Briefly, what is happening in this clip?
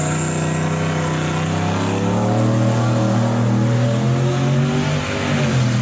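Turbocharged Chevrolet Silverado pickup's engine held at the drag strip starting line.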